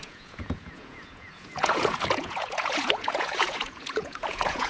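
A large hooked turtle thrashing at the water's surface right beside a kayak, splashing hard and irregularly. The splashing breaks out about two seconds in, after a quieter stretch.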